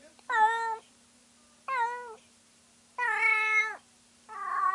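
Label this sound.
cat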